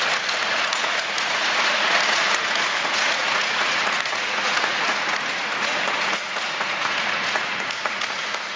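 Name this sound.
applause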